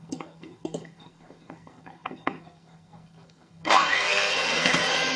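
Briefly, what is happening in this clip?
A few faint taps.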